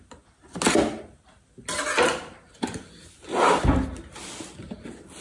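A cardboard box being slit open with a kitchen knife and handled: scraping and rustling of cardboard, with a sharp loud scrape about half a second in and a dull thump about three and a half seconds in.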